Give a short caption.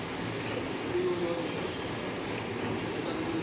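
Automatic pillow-type face mask packing machine running steadily, an even mechanical noise without sudden breaks.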